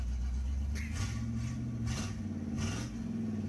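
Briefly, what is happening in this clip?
Pickup truck engine idling.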